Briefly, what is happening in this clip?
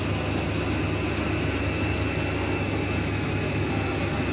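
Asphalt paver's diesel engine running steadily at close range while paving, a deep hum with a steady high whine over it.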